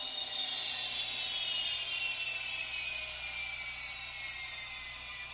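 Rapido N scale Turbo Train's sound decoder playing the gas-turbine shutdown sequence through the model's small speaker: a high turbine whine that falls slowly in pitch and fades as the turbines spool down.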